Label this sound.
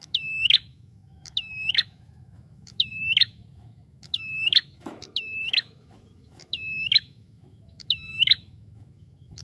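tailorbird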